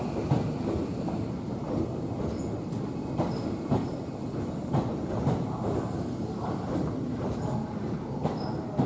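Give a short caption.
Tokyo Metro 13000-series electric train running in slowly over the points.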